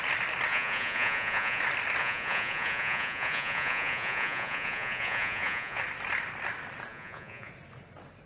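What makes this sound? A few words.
audience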